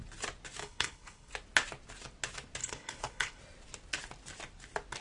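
A deck of oracle cards being handled and shuffled in the hands: faint, irregular clicks and rustles of the cards.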